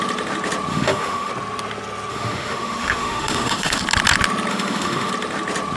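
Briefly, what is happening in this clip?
Underwater sound of a trolling boat's outboard motor carried through the water: a steady whine over a low, evenly pulsing hum.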